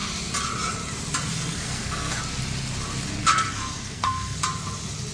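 Fish frying on a hot tawa, a steady sizzle with a few sharp clicks, the loudest about three and a half seconds in.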